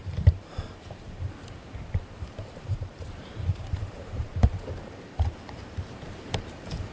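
Camera handling noise: a sharp knock against the mic about a third of half a second in as the camera is moved, then scattered low thumps and a few faint ticks as it settles.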